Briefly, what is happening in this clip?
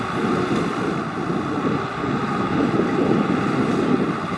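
Tractor engine running hard under load.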